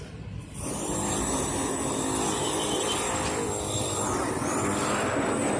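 Motor vehicle engine running steadily with road noise, dipping briefly just after the start.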